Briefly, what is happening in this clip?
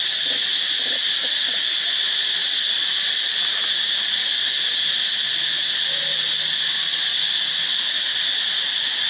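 Steady chorus of insects: a continuous high-pitched buzzing drone that never breaks or changes.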